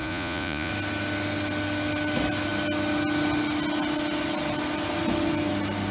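ER9M electric multiple unit standing at the platform with its onboard machinery running: a loud, steady electrical hum and whir with several held tones.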